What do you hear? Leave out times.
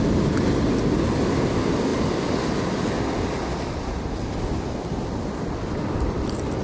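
Ocean surf washing up a sandy beach.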